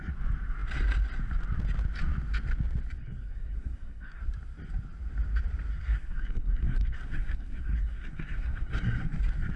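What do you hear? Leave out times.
Wind noise on a body-mounted camera's microphone while snowboarding downhill, with the board scraping over snow.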